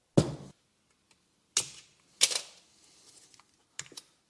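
A car halfshaft and its parts knocking against a wooden workbench as they are handled and set down. There is a loud knock about half a second in, two more a second or two later, and two light clicks near the end.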